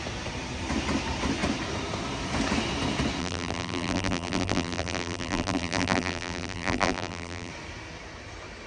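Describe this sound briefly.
Sydney Trains Waratah double-deck electric train passing close by. Its motor whine slides down in pitch.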